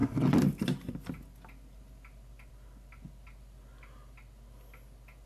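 A circuit board and parts handled with a short clatter on a wooden workbench. After that comes a faint, even ticking, about three ticks a second.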